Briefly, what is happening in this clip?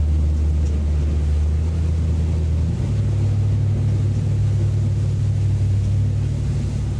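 Truck engine running under load, heard from inside the cab.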